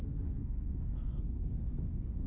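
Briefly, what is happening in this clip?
Wind buffeting a camera microphone in paragliding flight: a loud, steady low rumble.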